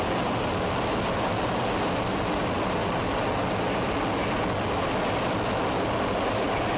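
Hot air balloon's propane burner firing in a long, loud, steady blast.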